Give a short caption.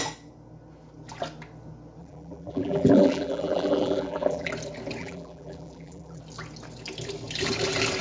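Dish washing at a kitchen sink.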